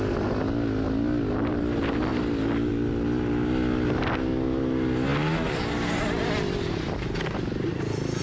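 Pit bike engine revving as it is ridden, its pitch rising and falling with the throttle; it drops sharply about five and a half seconds in and climbs again near the end.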